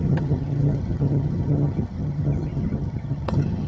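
Wind buffeting the microphone as a steady low rumble. Near the end comes a single sharp crack of a cricket bat striking the ball.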